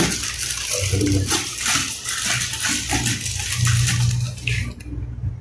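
Clear plastic packaging bag crinkling and rustling as toilet flush parts are handled and pulled out of it, in quick irregular crackles that stop about five seconds in.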